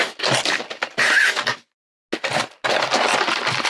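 Tape and thin cardboard packaging being pulled and torn open by hand: crackly tearing and rustling in short bursts, with a brief pause around the middle.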